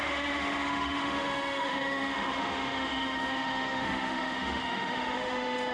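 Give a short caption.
Interior running sound of a refurbished JR East E231 series 1000-number electric train: traction motor and inverter whine over wheel-and-rail rumble. The whine falls gently in pitch and the sound slowly gets quieter as the train slows.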